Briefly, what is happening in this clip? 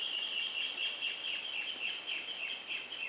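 Insects droning steadily on one high note.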